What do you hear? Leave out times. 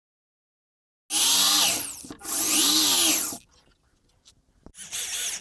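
Ryobi cordless drill/driver motor spinning in short trigger-controlled runs, driving screws into pine boards.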